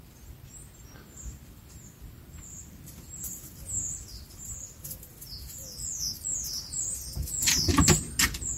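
Songbird singing: a run of quick, high chirps sliding downward in pitch, getting busier as it goes. A few sharp knocks near the end are the loudest sounds.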